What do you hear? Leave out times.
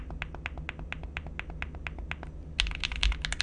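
Typing on a Wuque Mammoth20 numpad fitted with Wuque Aurora switches and GMK Lux keycaps.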